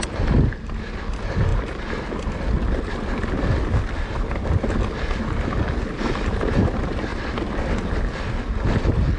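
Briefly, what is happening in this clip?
Wind buffeting the microphone in irregular gusts and thumps over a steady rushing noise.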